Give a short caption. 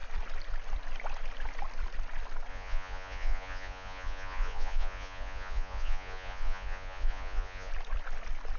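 Steady rushing sound like a running stream, with a loud low tone underneath that pulses rapidly and evenly. This is typical of the masking layer that covers the hidden affirmations in a subliminal track.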